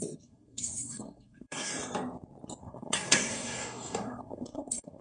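Metal ladle stirring rice in a steel pot of boiling water, with clinks and scrapes of metal against the pot.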